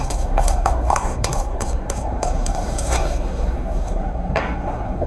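Metal spoon scraping and clicking against a noodle cup as the last noodles are scooped out, in irregular clicks a few times a second.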